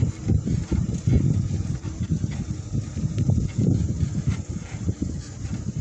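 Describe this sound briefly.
Riding a bicycle along an asphalt street: wind rushing over the microphone and tyre noise, with scattered small clicks and rattles.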